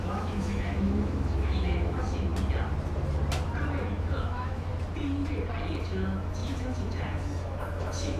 Zuoying Station - Waiting
in the Station platforms, Station broadcast messages, Train traveling through, Rode NT4+Zoom H4n
高雄市 (Kaohsiung City), 中華民國, 3 March 2012